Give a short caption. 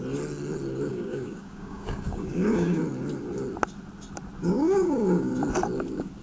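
An angry domestic cat growling in long low rumbles, one after another.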